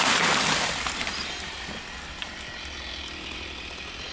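A large tree trunk, just cut through with a chainsaw, cracking and crashing down. The loud crash with sharp snaps dies away within about a second, leaving a faint outdoor background.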